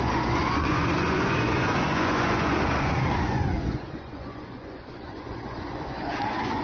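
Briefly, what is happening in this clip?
Garbage truck working: its engine revs up and falls back in long swells.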